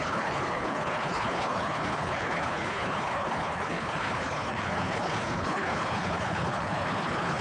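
Boeing 727-200F freighter climbing out after takeoff, heard from far off as a steady, even jet noise from its three Pratt & Whitney JT8D engines.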